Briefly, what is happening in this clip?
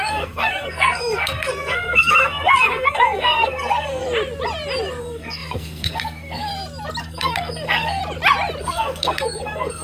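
Young puppies whining and yelping, with many short high cries overlapping.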